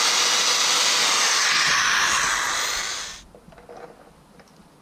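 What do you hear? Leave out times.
A power tool with a small abrasive bit whirring against a boat hull, sanding back the paint around a freshly drilled hole.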